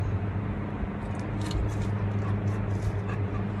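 Hand pruners snipping tomato stems and leaves rustling, a few soft, scattered clicks over a steady low hum.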